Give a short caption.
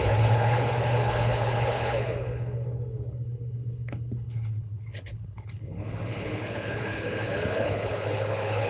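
Internal cooling fans of an Anker PowerHouse II 400 portable power station running.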